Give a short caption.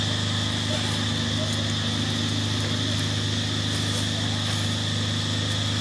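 Steady outdoor ambience: a constant high insect drone over a low, even hum.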